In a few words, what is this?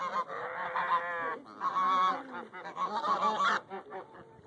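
goose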